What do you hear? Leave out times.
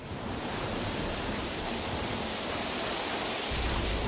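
Strong jet of water from a hose spraying against a slab of stone wool insulation.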